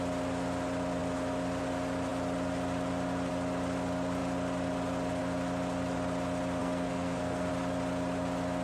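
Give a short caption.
Garden wood chipper-shredder running steadily with a constant hum, its pitch and level unchanged throughout.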